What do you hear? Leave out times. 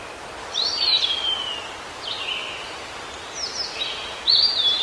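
Forest birdsong, with several birds calling and one whistled call that rises and falls recurring many times.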